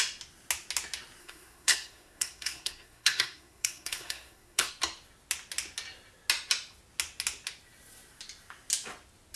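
A socket wrench clicking in short, irregular runs as the valve body bolts of a Turbo 400 transmission are gone over again to check that they are seated and torqued.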